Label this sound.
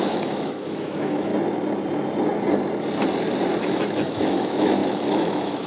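model airplane engine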